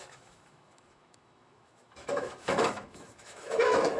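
Metal casing of a Suburban SF-30 RV furnace scraping against the sheet-metal wall opening as it is slid into place. Two brief scrapes come about two seconds in, then a longer, louder scrape with a slight metallic ring near the end.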